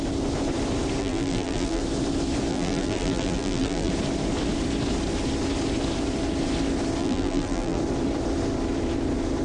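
Boat's outboard motor running steadily at speed: an even engine drone with wind rushing over the microphone.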